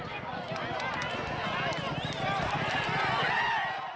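Spectators shouting and cheering, many voices at once, over the drumming hooves of two racehorses galloping on a dirt track.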